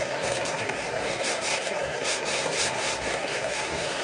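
A sheet of paper slid back and forth between a 3D printer's nozzle and its bed, rubbing and scraping in short, irregular strokes while the bed is levelled by feeling the nozzle's drag on the paper. A steady low hum runs underneath.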